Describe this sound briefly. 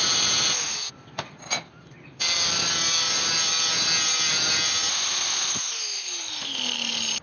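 Abrasive disc grinding steel.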